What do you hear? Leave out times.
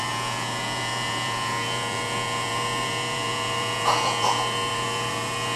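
Electric razor running steadily with a constant hum as it is worked over a man's head, with a few brief short sounds over it.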